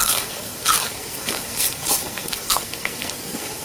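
A person biting into and chewing a crisp fried chakali made from fasting flour (upvas bhajani) and potato, giving a series of short crunches about every half second, loudest in the first second. The crunch shows the chakali is crisp and crunchy, as the cook calls it.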